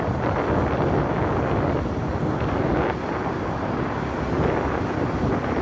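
Wind buffeting the microphone of a moving vehicle, a steady rush with road and vehicle noise underneath, coming in suddenly at the start.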